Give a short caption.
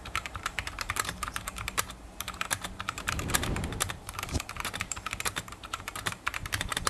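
Superframe Crepz 60% mechanical keyboard with Outemu Brown tactile switches and PBT double-shot keycaps being typed on in a keyboard sound test, a rapid, continuous clatter of key presses.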